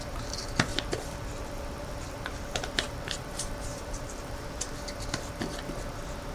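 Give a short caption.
Scattered light clicks and taps of small hobby items (paint jars, brush) being picked up and set down on a cutting-mat desk, over a steady low electrical hum.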